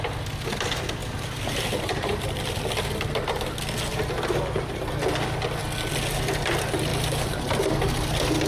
Concrete mixer, some traffic, a radio and pedestrians on the Spui.
Recorded as part of The Hague Sound City for State-X/Newforms 2010.
The Hague, The Netherlands, 19 November 2010, 13:00